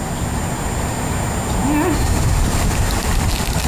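Low, uneven rumbling noise that grows louder about halfway through, with a faint short voice about two seconds in.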